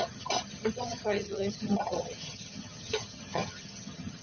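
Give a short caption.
Fried rice being stir-fried in a pan: steady sizzling, with a spatula scraping and knocking against the pan several times as the rice is tossed.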